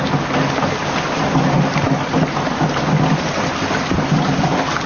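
Heavy typhoon rain falling steadily on leaves, tin cans and ground, a dense hiss of countless drops, with runoff water rushing and splashing across the flooded ground.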